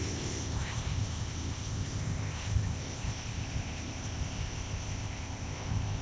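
Steady outdoor background noise: a constant low rumble under a faint even hiss, with no distinct events.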